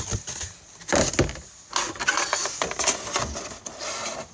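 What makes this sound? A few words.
plastic packaging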